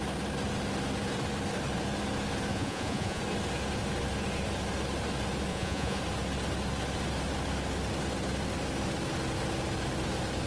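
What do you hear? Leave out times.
Engine and propeller of a single-engine light plane droning steadily, heard inside the cabin.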